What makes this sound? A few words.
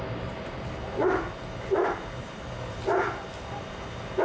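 dog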